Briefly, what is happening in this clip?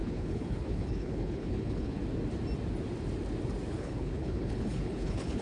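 Steady low rumble of a packing-warehouse floor, with scattered light clicks and rustles of boxes and a plastic mailer being handled.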